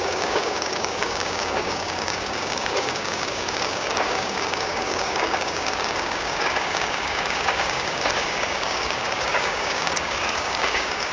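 KiHa 183 series diesel express train approaching from a distance, its engines a faint low hum under a steady hiss of rain.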